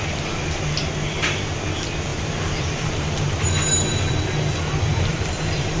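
Piyaju, lentil-and-onion fritters, deep-frying in hot oil: a steady sizzle with a few sharp crackles, over a low steady hum.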